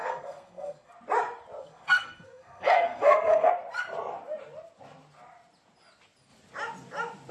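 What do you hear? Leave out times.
Several dogs barking in short, repeated barks.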